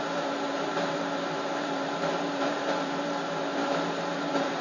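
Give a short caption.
Steady whir of the cooling fans in a running Screen Service 2.5 kW UHF TV transmitter, with several steady hum tones under the air noise.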